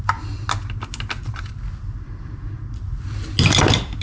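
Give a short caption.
Hand tools clicking and clinking against a metal throttle body as it is taken apart.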